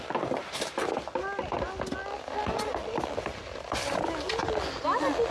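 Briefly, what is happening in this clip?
Small children's plastic snow shovel and broom scraping and knocking on a snowy driveway, with young children's voices chattering throughout.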